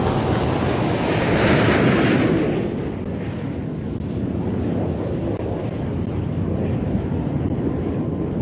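Jet engine noise from the Boeing 787 Dreamliner's Rolls-Royce Trent 1000 turbofans at takeoff power as the airliner lifts off and climbs. The noise swells with a bright hiss about two seconds in, then eases into a steady rumble.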